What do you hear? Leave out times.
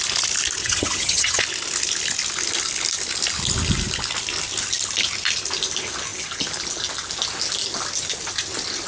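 Running water: a steady splashing hiss full of small drips and ticks.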